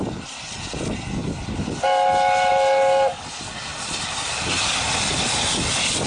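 LNER Class A4 steam locomotive 4464 Bittern sounding its chime whistle once, a steady chord lasting about a second. It rings out over the rush of the engine working past at speed, and the rush grows louder in the last few seconds as the locomotive draws level, with wind on the microphone.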